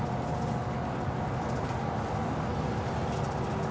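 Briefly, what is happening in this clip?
Scania K360IB coach's rear-mounted diesel engine running under way, heard from inside the driver's cab together with tyre and road noise and a few light cabin rattles. The engine note drifts slowly up and down with the coach's speed.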